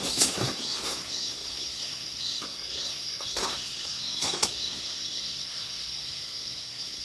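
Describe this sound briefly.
Steady, high-pitched chorus of summer insects chirring.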